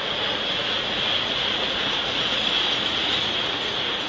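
Freight train tank cars rolling past: a steady rumble of steel wheels on the rail with a high-pitched hiss over it, a little louder in the middle.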